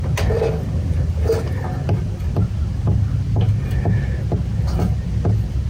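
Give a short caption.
Engine oil dripping from the opened drain valve of a Briggs & Stratton Vanguard big-block engine into the drain pan below during an oil change.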